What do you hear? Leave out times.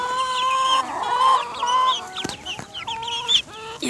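Several chickens clucking and calling in short, overlapping, pitched calls.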